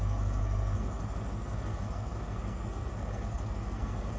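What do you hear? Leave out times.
High Speed Train (Class 43) power car's diesel engine idling with a steady low drone.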